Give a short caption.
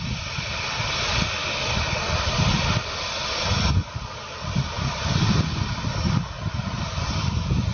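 Airbus A350's Rolls-Royce Trent XWB jet engines running at low taxi thrust as the airliner turns onto the runway: a steady rushing hiss with a faint high whine over a low rumble that swells and fades.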